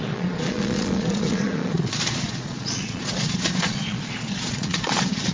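A soft sand-cement block crumbling in gloved hands over a bowl of water, with gritty crunching as powder and chunks pour down. Two sharp cracks come about three and a half and four and a half seconds in, the second the loudest, over a steady low hum.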